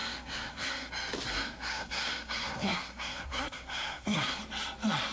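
A man panting hard: quick, ragged breaths, about two or three a second. Several short groans fall in pitch, mostly in the second half.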